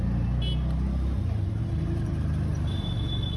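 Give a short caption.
Auto-rickshaw engine running, heard from inside the open cabin.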